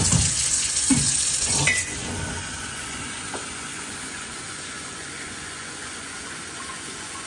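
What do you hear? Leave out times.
Pull-down kitchen faucet running water into a glass cold brew jar through a stainless-steel filter of coffee grounds.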